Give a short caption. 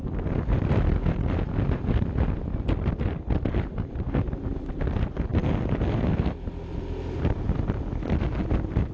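Wind buffeting the action camera's microphone as a Vespa LXV 150 scooter is ridden along, rising and falling in gusts, with the scooter's single-cylinder engine running steadily underneath.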